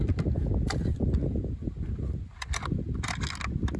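Sharp metallic clicks and clacks of a Pioneer Arms AKM-pattern rifle's action and magazine being worked by hand, a few spaced apart with a quick cluster near the end, as a jam is cleared; the owner blames the cheap magazine for the jamming.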